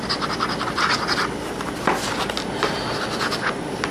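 Medium-point fountain pen nib scratching across a paper card in quick, hard-pressed strokes, with a few sharp taps, the loudest about two seconds in. The nib is still dry: ink from the newly fitted cartridge has not yet reached it.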